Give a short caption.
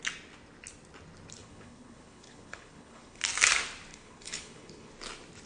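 Crunching of hard-shell beef tacos being bitten and chewed.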